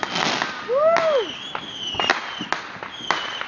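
Fireworks going off: a string of sharp bangs at irregular intervals, with high whistling tones between them.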